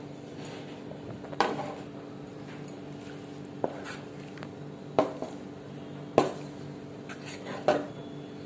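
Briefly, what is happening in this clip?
A spoon stirring thick kurma in a kadai.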